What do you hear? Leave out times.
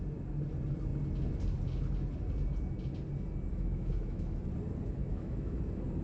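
Scania DC9 five-cylinder diesel and driveline heard from inside the coach's cabin while driving: a steady low rumble with a ZF Ecomat automatic gearbox.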